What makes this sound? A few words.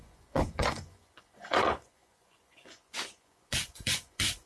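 hammer on anvil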